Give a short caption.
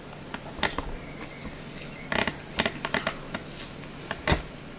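Biting into and chewing a crisp pizza crust close to the microphone.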